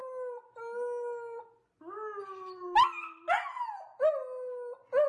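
Young Siberian husky howling in a string of about seven short howls. Each howl starts with a quick upward yip, then holds its pitch or slides slowly down.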